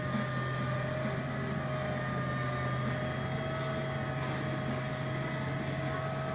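MAN Lion's City G CNG articulated bus under way, heard on board: its MAN E 2866 gas engine running steadily, with a steady low hum and a high whine over road and running noise.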